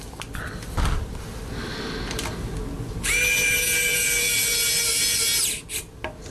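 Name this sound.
electric screwdriver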